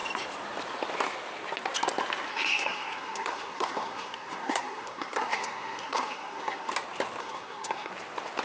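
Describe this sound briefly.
Tennis balls bouncing on a hard court and being struck by rackets: many sharp, irregular knocks.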